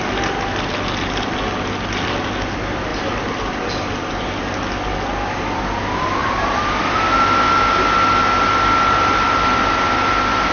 QuaiB de la Gare, Grenoble, France - Sur le quai
En attendant le train qui a du retard, beaucoup de monde sur le quai.